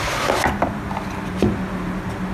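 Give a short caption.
Paper drawing cards being handled: a cluster of sharp taps and clicks as sheets are picked up and set down.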